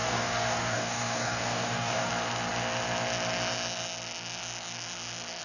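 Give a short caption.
Backpack leaf blower engine running at high speed.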